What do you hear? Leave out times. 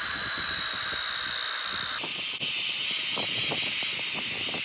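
Electric random orbital sander starting up and running with a steady high whine, its pad scratching over an epoxy-filled pecky cypress tabletop.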